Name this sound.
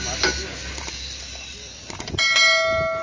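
hammer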